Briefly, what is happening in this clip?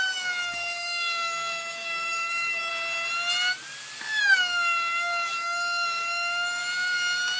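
An 1850 W electric wood router is switched on and runs with a high, steady whine, its pitch sagging and recovering as the bit cuts the wood. It is switched off and winds down with a falling whine.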